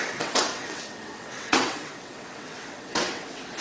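Scattered thuds and slaps from boxing-glove sparring in a small tiled room, a few short sharp hits with the loudest a little under two seconds in.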